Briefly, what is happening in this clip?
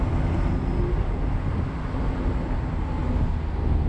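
Mazda MX-5 Miata's four-cylinder engine running on the move, heard from the open-top cockpit over a steady low road rumble.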